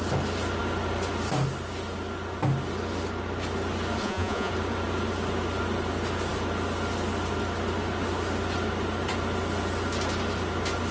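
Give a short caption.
Broom sweeping a camper floor.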